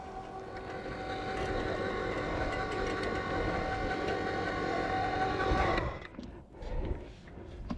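A small electric winch's motor and gears whining steadily as it hauls a hand cultivator through the soil, then stopping suddenly about five and a half seconds in; a few scrapes and clicks follow.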